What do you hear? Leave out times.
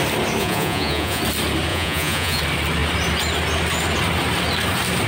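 Scattered short, high bird chirps over a low steady rumble, with a few sharp clicks and rustles of brush being handled.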